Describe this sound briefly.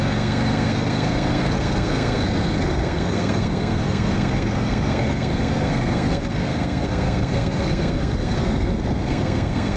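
1985 Harley-Davidson Sportster 1000 Ironhead's V-twin engine running under way at speed, under a steady rush of wind and road noise.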